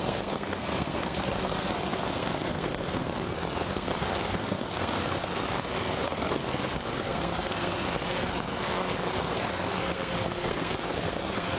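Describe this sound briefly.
DJI Phantom quadcopter's motors and propellers whirring steadily in flight, heard from the camera mounted on the drone itself: a dense rush of noise with a faint hum underneath that wavers slightly in pitch.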